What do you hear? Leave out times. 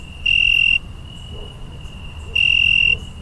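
Crickets chirping.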